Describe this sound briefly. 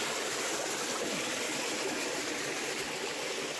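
Spring water trickling down a rock face into a stone tank and running over rocks in a shallow channel.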